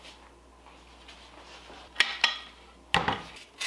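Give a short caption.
Parts of a Hoop Master hooping station being handled: the white base board and arms slide and scrape against each other and the cutting mat, with irregular rubbing and scattered knocks and clicks as they are set down.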